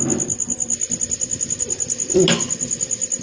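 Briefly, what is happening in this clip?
Aluminium idli plates knocking together as they are handled and stacked: two sharp metallic clinks.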